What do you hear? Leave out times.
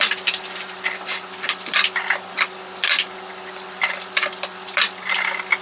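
Handling rose stems at a glass vase: a steady run of sharp clicks and taps as stems are snipped with secateurs and knocked into the glass, over a faint steady hum.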